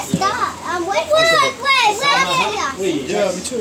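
Several children talking and calling out over one another, their high voices overlapping throughout.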